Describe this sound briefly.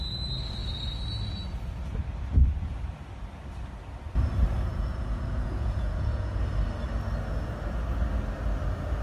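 MaK G 1206 diesel-hydraulic shunting locomotive running slowly while hauling tank wagons. Its engine is a steady low rumble that grows louder as it comes closer.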